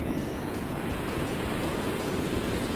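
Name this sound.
wind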